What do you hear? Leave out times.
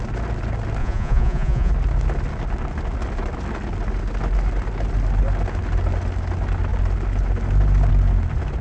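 Heavy rain falling on a car's roof and windshield, heard from inside the cabin.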